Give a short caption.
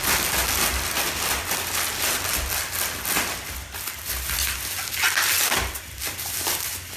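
Clear plastic bag crinkling and rustling as it is handled and pulled off a boxed parcel, in uneven bursts.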